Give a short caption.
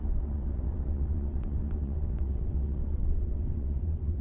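Classic car engine running as the car cruises in traffic, heard from inside the car: a steady low rumble with road and wind noise.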